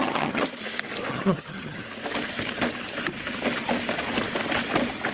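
Mountain bike clattering down a rocky trail: irregular knocks and rattles from the tyres and bike over rocks, over a steady rush of wind on the action-camera microphone.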